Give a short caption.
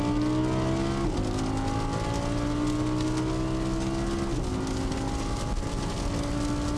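Audi R8 RWS's naturally aspirated V10 pulling through the gears under acceleration: the engine note climbs steadily in each gear.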